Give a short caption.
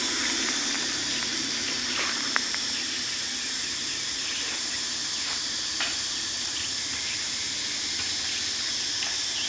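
Steady high insect drone of outdoor ambience.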